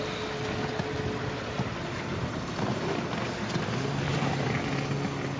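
Canal tour boat's motor running steadily, under a steady haze of wind and water noise.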